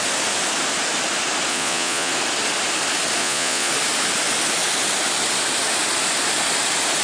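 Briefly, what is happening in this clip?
Waterfall.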